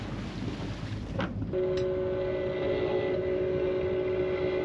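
A rushing noise, then a loud two-tone boat horn blast about three seconds long that cuts off suddenly.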